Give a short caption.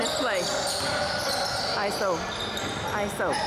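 A basketball being dribbled on a hardwood gym floor during play, with indistinct shouts from players and spectators, echoing in a large gym.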